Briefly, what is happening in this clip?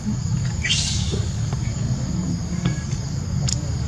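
Steady high insect chorus of crickets or cicadas in the surrounding trees.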